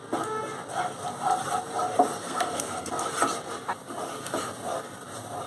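Wooden spatula stirring a thick yogurt and spice masala in a non-stick frying pan, stirred continuously over a low flame: soft, irregular scraping with a few light taps against the pan.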